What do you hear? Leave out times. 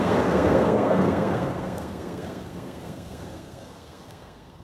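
A foil-wrapped matches volcano igniting and burning. A hiss builds.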